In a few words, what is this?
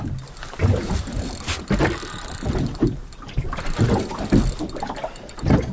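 fishing reel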